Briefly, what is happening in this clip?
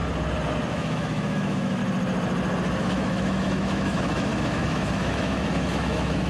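Freight cars rolling slowly on jointed track behind a diesel locomotive, a steady rumble of wheels on rail with faint wheel squeal.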